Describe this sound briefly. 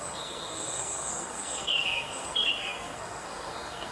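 Small songbirds calling and chirping.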